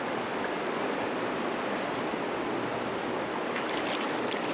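Shallow river running steadily over a stony bed, an even rushing of moving water, with a few faint ticks near the end.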